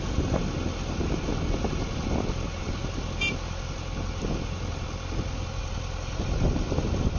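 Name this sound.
backhoe loader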